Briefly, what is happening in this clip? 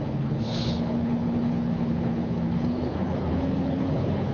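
A Rea Vaya city bus driving along, heard from on board: a steady engine and road noise, with the engine note rising and falling as the bus speeds up and slows.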